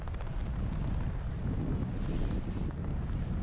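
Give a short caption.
Wind rushing over the camera's microphone under an open parachute canopy.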